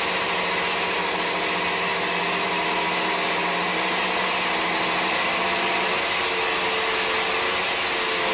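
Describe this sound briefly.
Kawasaki F5 Big Horn 350's single-cylinder two-stroke engine: a few clunks.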